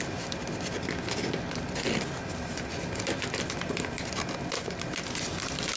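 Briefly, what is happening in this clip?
Brown-paper parcel wrapped in packing tape being crinkled, picked at and torn open by hand, in scattered rustles and crackles.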